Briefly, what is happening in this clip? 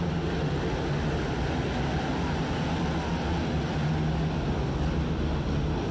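A pack of quad ATVs racing together, their engines making one loud, steady drone that rises and falls a little in pitch as the riders work the throttle.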